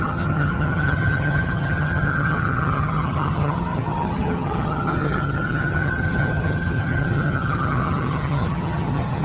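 Emergency vehicle siren in a slow wail, rising and falling about every five seconds, over a low rumble of street traffic.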